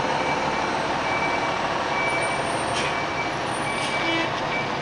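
Diesel fire engine running as it reverses, its backup alarm beeping at one steady pitch about once a second, with a few short air hisses from the truck.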